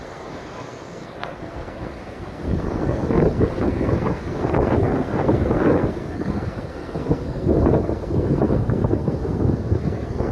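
Wind buffeting the microphone in uneven gusts, picking up about two and a half seconds in over a low, steady background rumble.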